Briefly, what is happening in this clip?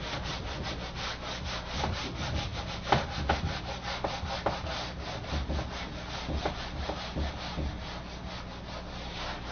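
Whiteboard being wiped with an eraser: quick, steady back-and-forth rubbing strokes, with a few light knocks against the board.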